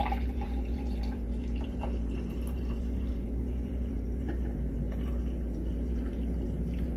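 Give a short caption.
Coffee being poured from a Moccamaster glass carafe into a mug, a steady trickling stream, over a steady low hum.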